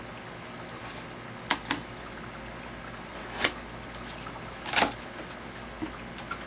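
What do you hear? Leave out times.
Box cutter slitting the packing tape on a cardboard box.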